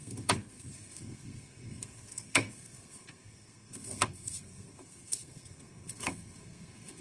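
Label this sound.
knife carving wood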